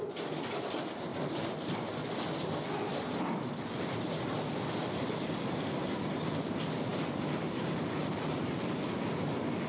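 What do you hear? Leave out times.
Steel barge sliding down a shipyard slipway at launch.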